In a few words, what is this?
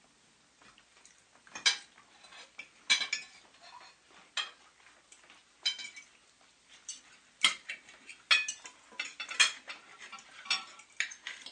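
cutlery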